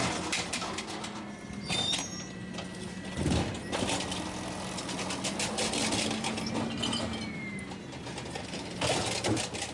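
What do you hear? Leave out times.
Automated side-loader garbage truck emptying recycling carts. Its engine runs steadily and revs up and back down several times as the hydraulic arm lifts and lowers each cart. There are repeated bangs and clatter as carts are shaken out into the hopper.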